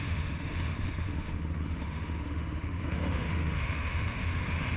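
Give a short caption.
Dirt bike engine running steadily as the bike rides down a rough trail, heard from an onboard camera with wind rushing over the microphone.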